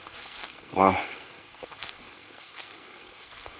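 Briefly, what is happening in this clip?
Footsteps swishing through tall grass and leafy food-plot plants as someone walks, with repeated soft rustles.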